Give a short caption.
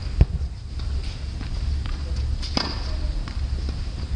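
A few sharp knocks of tennis balls bouncing and being hit on an indoor hard court.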